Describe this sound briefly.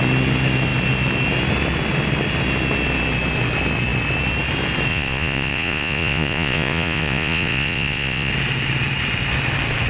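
Quadcopter's electric motors and propellers in flight, heard from the onboard camera.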